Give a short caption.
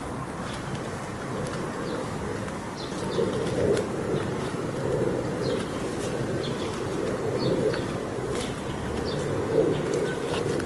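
Hens foraging in grass and dry fallen leaves: many light pecks and rustles over a soft, low, uneven murmur.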